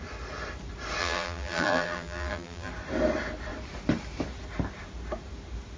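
A metal height gauge sliding across a surface plate while its scriber scrapes marking-out lines into a dyed aluminium plate. There is one sharp metal knock about one and a half seconds in, and a few light clicks follow later.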